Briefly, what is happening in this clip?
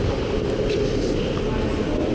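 Indistinct murmur of other visitors' voices over a steady low hum in a large museum gallery hall.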